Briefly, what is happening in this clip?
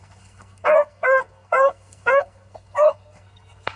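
A brace of beagles baying as they trail rabbit scent.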